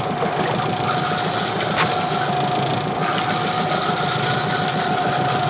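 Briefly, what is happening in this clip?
A spinning reel being cranked in on a hooked pollock, a mechanical whir that stops and starts in spells, over the steady hum of an idling outboard motor.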